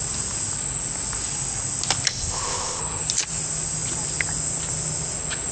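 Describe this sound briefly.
Insects calling in a steady, high-pitched drone.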